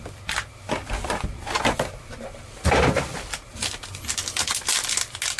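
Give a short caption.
Trading-card box and pack packaging being handled.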